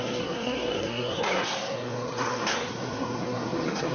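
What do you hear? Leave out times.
Sheet-metal V-grooving (V-cutting) machine running.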